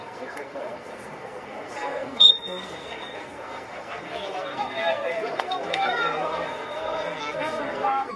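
Scattered voices of lacrosse players and spectators calling out, with one short, sharp referee's whistle blast about two seconds in, the signal that starts the faceoff.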